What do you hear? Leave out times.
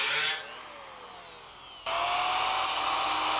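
Angle grinder with a cut-off wheel cutting through the steel wall of a drum, throwing sparks. It runs in three spells.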